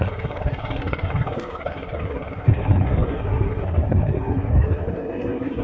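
A small engine running steadily at a constant pitch, its low rumble growing louder about two and a half seconds in.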